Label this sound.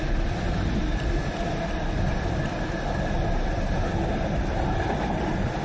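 freight train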